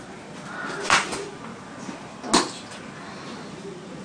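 Two sharp clicks, about a second and a half apart, against a quiet background.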